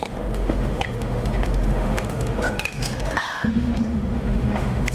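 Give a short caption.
Close-miked utensil sounds: a metal fork and a wooden spoon clicking and scraping on a wooden board while canned sardines are broken up, with many short clicks throughout.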